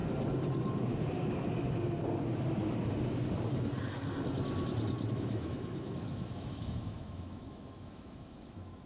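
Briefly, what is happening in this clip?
Nankai 6000 series stainless-steel electric train running past on a curve and slowing into a station, with a dense rumble of wheels on rail.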